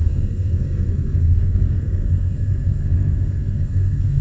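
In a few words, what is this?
light switch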